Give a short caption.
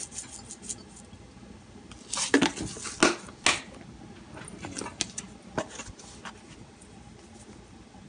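Plastic spice shaker caps clicking open and shut, with short rattles of seasoning being shaken out of the jars.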